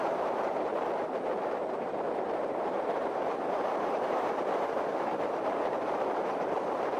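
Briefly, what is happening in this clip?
Hyundai Genesis Coupe on the move.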